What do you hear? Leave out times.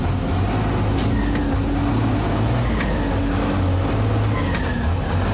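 Truck engine running loud inside the cab as it pulls away and is shifted through the gears, its low drone stepping up and down with each change.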